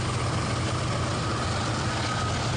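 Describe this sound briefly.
Freight train locomotive air horn sounding the grade-crossing signal: a long blast, a short one.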